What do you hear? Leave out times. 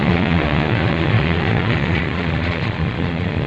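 Passenger coaches of a State Railway of Thailand express train rolling steadily past close by, wheels running on the rails.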